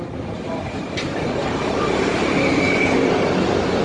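Steady noise of a passing road vehicle, swelling gently over a few seconds, with a single sharp click about a second in.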